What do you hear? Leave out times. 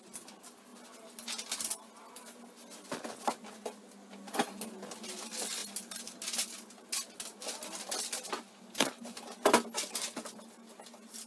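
Large paper sheets rustling against a wall while pieces of tape are torn off and pressed on.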